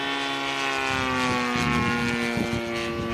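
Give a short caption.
Engine of a giant-scale RC model warplane running rough and uneven close by, with the propeller turning.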